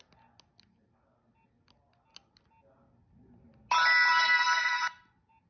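A Nokia 2760 flip phone's speaker plays a short preloaded message alert tone, bright and ringing with several pitches at once. It starts about three and a half seconds in and lasts just over a second. A few faint keypad clicks come before it.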